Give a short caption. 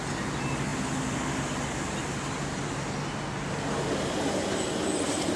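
A monorail train runs on its elevated beam amid city traffic noise, with a steady low hum.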